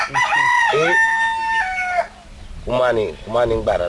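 A rooster crows once, a single call of about two seconds that rises, holds high and then drops in steps. A man speaks briefly after it.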